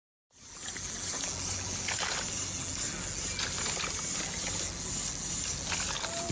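Open-air seaside ambience: a steady rush of wind and lapping water that starts about half a second in, with a few faint clicks.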